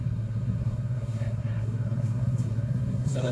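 A steady low hum with a fast, even pulse, and faint voices near the end.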